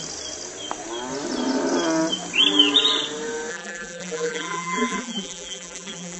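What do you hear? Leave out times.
Farm animals calling: repeated low, drawn-out calls many times over, with small high chirps of birds throughout.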